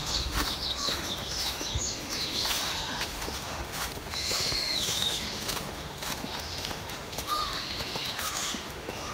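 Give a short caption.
Songbirds chirping and calling over and over in the trees.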